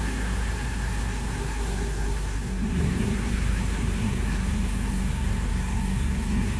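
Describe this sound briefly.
BMW R 18's 1802 cc boxer twin running at steady held revs, recorded close to its exhaust.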